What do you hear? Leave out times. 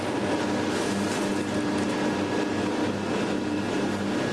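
Steady loud industrial hum of a steel mill's ladle furnace area.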